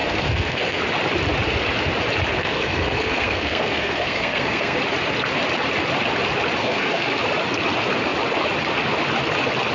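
Floodwater rushing through a submerged village, a steady, even rushing sound.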